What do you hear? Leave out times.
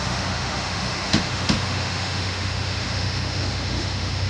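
Kanto Railway KiHa 2200-series diesel railcar passing at low speed.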